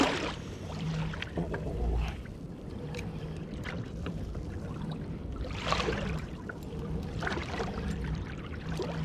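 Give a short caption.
Sea water lapping against a kayak's hull.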